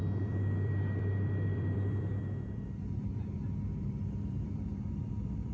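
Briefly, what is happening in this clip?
Turboprop airliner's cabin drone in flight: a loud, steady low propeller hum.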